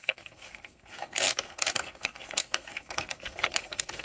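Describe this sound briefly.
Hand screwdriver turning out a screw from the plastic brush-roll housing of a Cleartrak/Workhorse upright vacuum: a run of irregular small clicks.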